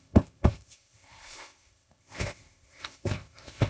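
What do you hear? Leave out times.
A string of irregular knocks and clicks inside a car cabin, with a low rumble underneath.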